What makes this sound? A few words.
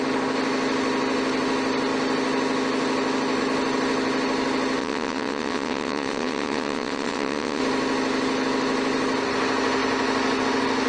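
excavator engine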